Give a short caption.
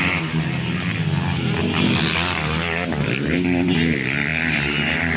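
Motocross dirt bike engines racing round a dirt track, their pitch revving up and falling back again and again, several engines overlapping.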